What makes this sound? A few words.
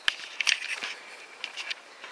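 footsteps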